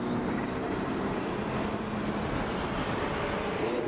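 A group of BMWs driving together: a steady, loud rumble of engines, exhausts and road noise heard from inside a moving car, breaking off with a few clicks near the end.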